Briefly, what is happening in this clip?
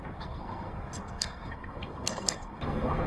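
Wind rumbling on the microphone, with several sharp clicks and ticks as a spinning reel and rod are handled.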